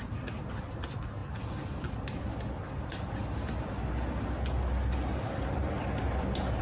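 Soft, sticky clicks and pats of hands rolling and shaping coxinha dough, a few scattered ticks every second or so, over a low rumble that slowly grows louder toward the end.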